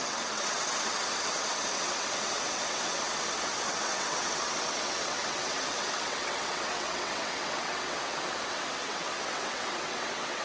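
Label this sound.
city ambience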